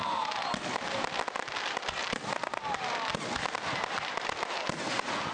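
Fireworks display: a dense, continuous barrage of launches, bangs and crackling from ground-fired fans of comets and aerial shells. A few gliding, falling tones sound through it at the start, about two and a half seconds in and about four and a half seconds in.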